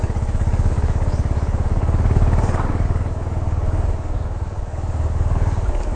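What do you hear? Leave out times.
Yamaha SR400's air-cooled single-cylinder engine running while the motorcycle is ridden on the road, under steady wind and road noise.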